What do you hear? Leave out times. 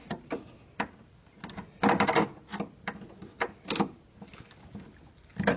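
Irregular metallic clicks and taps, some in quick runs, from a screwdriver and screw being worked in a steel breaker box, as when the green bonding screw that ties the neutral bar to the panel is fitted.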